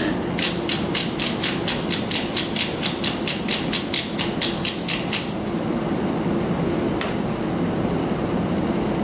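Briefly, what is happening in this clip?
Micropipette volume dial being turned.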